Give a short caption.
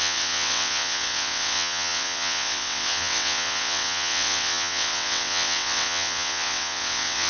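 Heavy rain and hail, heard in several clips cut together. First comes a loud, steady downpour. A rougher stretch follows, recorded from inside a moving vehicle.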